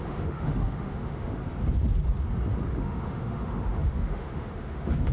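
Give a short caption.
Car driving, heard from inside the cabin: a steady low engine and road rumble with wind, swelling at times, and a few short clicks or rattles.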